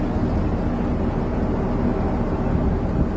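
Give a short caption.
Wind buffeting the phone microphone over idling traffic at an intersection, with the distant drone of ARCA stock cars running on the speedway.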